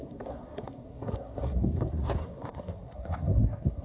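Footsteps of a hiker walking on a mountain trail, irregular steps over a low rumble, louder in the middle.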